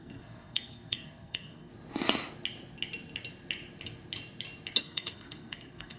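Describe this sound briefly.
Drops of blue liquid paint falling from a squeezed dropper bottle into a small glass jar of water, making faint little plinks.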